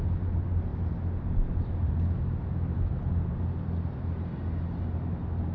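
Harbourside ambience: a steady low engine hum over an even wash of background noise, with a few faint ticks.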